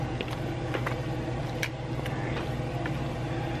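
Wooden spoon stirring a thick vegetable mash in a stainless steel pot, with scattered clicks and scrapes of wood on metal, over a steady mechanical hum from a running appliance.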